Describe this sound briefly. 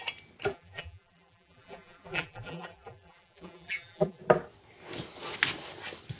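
Irregular metallic clicks and clinks of an AJP brake caliper, its bolts and a hand tool being handled and fitted at a moped's front brake disc.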